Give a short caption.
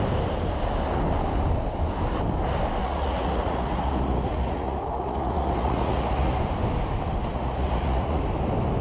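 Loud, steady wind noise buffeting a skydiver's camera microphone in freefall.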